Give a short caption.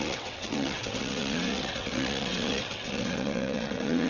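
Dirt bike engine revving up and down again and again as it is ridden along a forest trail, its pitch rising and falling with the throttle.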